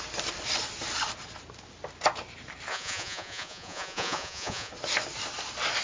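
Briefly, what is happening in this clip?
Paper pages of a softcover coloring book being turned and smoothed flat by hand. The paper rustles and slides in several sweeps, with a few soft taps.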